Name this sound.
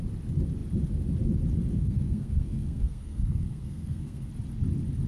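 thunder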